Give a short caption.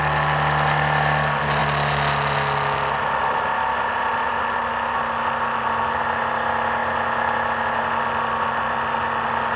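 Vehicle engine running steadily under way on a winding downhill road, over a constant rush of wind and road noise.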